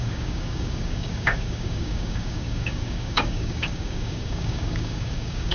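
A steady low hum with about half a dozen short, light clicks and ticks scattered irregularly through it.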